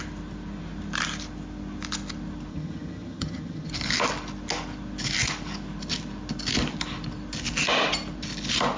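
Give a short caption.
Kitchen knife slicing a yellow bell pepper into strips on a wooden cutting board.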